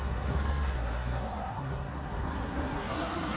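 City street traffic with a heavy diesel engine, the open-top double-decker tour bus, running low and steady close by as it drives past. A hiss joins in near the end.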